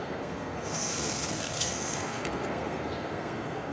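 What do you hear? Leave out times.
A dog exhaling smoke.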